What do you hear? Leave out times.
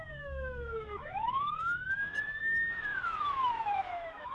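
Emergency-vehicle siren in a slow wail: the tone climbs to a high pitch, holds briefly.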